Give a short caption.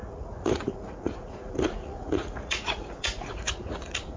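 Young, crisp water mango being bitten and chewed close to the microphone: a run of sharp crunches.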